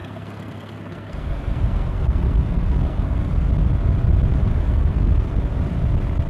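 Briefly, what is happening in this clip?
Mercury 25 hp outboard motor running steadily on a small aluminium boat.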